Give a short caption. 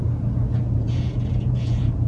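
Tarot cards sliding and rustling against each other as they are taken off the deck one at a time, in a few short soft bursts.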